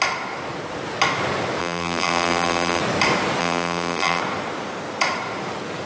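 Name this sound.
ticking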